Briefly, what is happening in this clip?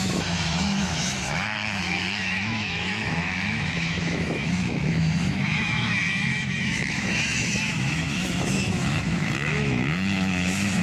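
Several motocross bikes racing, their engines revving up and dropping back again and again as the riders accelerate and pass.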